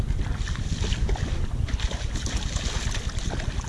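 Hooked catfish splashing at the water's surface on the line, with wind rumbling on the microphone.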